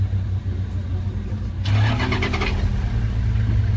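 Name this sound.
car engine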